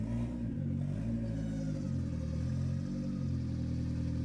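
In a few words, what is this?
car engine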